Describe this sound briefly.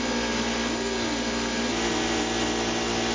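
Pneumatic die grinder with a carbide burr running at a steady high whine as it grinds excess braze off a brazed cast-iron part.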